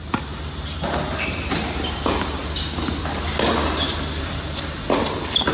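Tennis rally on an indoor hard court: rackets strike the ball with sharp pops, the loudest about three seconds in, with fainter hits and ball bounces in between, over a steady low hum.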